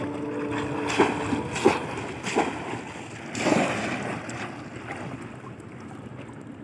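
Water splashing as a bamboo polo fish trap is plunged into shallow muddy water and heaved out again: a handful of sharp splashes in the first half, then quieter lapping water.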